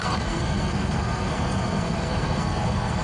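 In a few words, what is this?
wok ladle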